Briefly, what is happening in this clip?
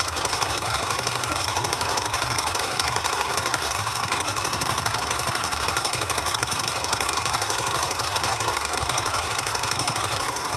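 Antique Krauss, Mohr & Co. toy hot air engine (c. 1899) running steadily with a fast mechanical clatter, driving a tin toy windmill by a belt.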